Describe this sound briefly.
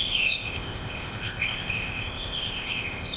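Small songbirds chirping and singing in bouts of rapid trills, over a faint steady outdoor hiss.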